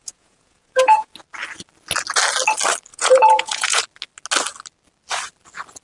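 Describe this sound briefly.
Rustling and crinkling of folded sarees being handled and set down on a display.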